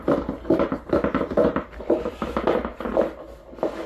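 Thick black plastic base pan of a chicken feeder being fitted and twisted onto its hopper tube by hand: a quick run of plastic clicks, knocks and scrapes.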